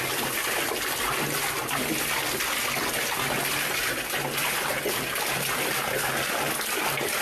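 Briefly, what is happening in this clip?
Water pouring steadily from an upturned 5-gallon water jug into a plastic sump pump basin that already holds some water.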